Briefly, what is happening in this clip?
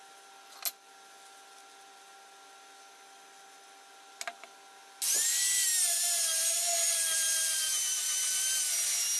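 Angle grinder with a flap disc sanding a metal plate, its motor whine dipping and recovering as the disc is pressed into the work.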